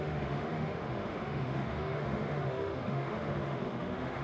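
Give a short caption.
Two motorcycle engines running hard and loud together as the riders circle inside a small steel-mesh globe of death.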